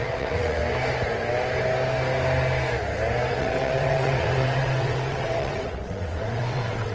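A motor vehicle's engine running steadily, with a low hum and a higher whine that wavers slightly in pitch.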